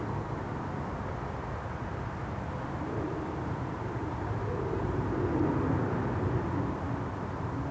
Montreuil, France - Backyard, Montreuil
The end of a quiet summer afternoon.
Sounds of birds, insects, wind and the background noises from the road.
Zoom H4n
10 July 2016